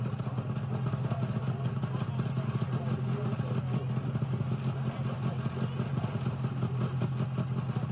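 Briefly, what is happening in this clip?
Snowmobile engine idling steadily: a low, even drone with a fast pulse.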